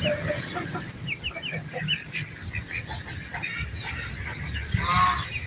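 Cochin (Heavy Buff) chickens clucking softly with short chirping notes, and one louder call about four and a half seconds in.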